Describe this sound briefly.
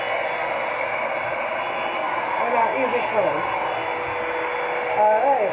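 Revlon One-Step Hair Dryer and Volumizer, a round-brush hot-air styler, running steadily as it is drawn through damp hair: a constant rush of fan air with a steady motor whine.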